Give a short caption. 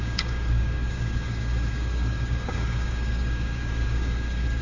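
An opened laptop-size hard drive running with its cover off: the spindle motor hums steadily under a thin whine, with a few scattered sharp clicks.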